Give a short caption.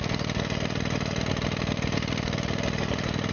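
Crawler-mounted pneumatic rock drill rig hammering a blast hole into rock: a dense, continuous percussive noise over its running engine.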